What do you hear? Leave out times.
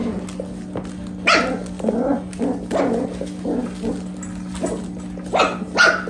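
Mini goldendoodle and labradoodle puppies barking in short, high-pitched yaps, a few at a time.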